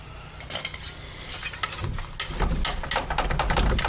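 Scattered light metallic clinks and knocks, about half a dozen, as the front spindle and heavy brake rotor assembly is wiggled by hand and slides down off the bottom of the strut, with a low rumble in the last second or so.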